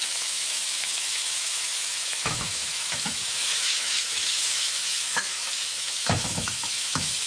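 Diced ham and carrots frying in hot peanut oil in a wok, a steady sizzle, with a metal spatula scraping and clacking against the wok a few times as the food is stirred.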